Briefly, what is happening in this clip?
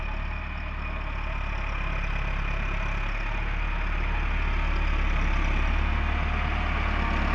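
Farm tractor's diesel engine running steadily as the tractor drives closer, growing louder throughout until it is running right alongside.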